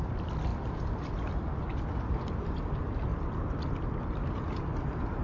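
Steady wind rumble buffeting the microphone, with river water lapping against the bank and a few faint small ticks scattered through it.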